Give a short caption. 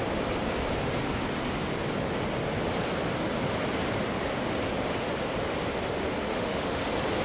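Stormy ocean: heavy, large waves breaking under high winds, a dense, steady rush of water and wind that slowly swells and eases.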